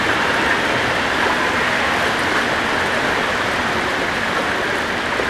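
Steady splashing and churning of pool water from several people doing water aerobics.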